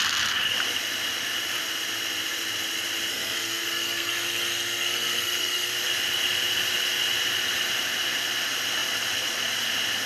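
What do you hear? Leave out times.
Suzuki GSR750's inline-four engine running at a steady cruise, its note drifting slowly up and down in pitch, under a steady hiss.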